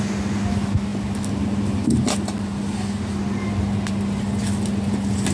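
A steady low hum runs under handling sounds at a metal charcoal grill: one sharp knock about two seconds in, then a few light clicks as sticks and charcoal are picked up and set down.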